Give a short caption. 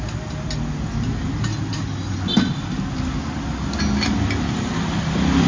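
Street ambience with a steady low traffic rumble, under light scraping and clinks of a metal scoop working ash over charcoal in a clay stove.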